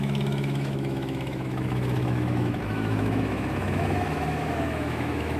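Diesel engines of two Farmtrac 6055 tractors running hard under heavy load, pulling against each other in a back-to-back tug-of-war. The engine note drops to a lower pitch about two and a half seconds in.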